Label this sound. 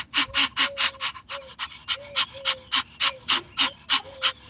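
breathing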